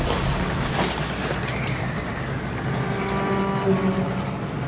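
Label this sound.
outboard motor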